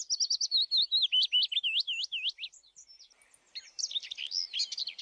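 Small bird singing: a quick run of high, swooping chirps for about two and a half seconds, then after a short pause a second, busier burst of chirps.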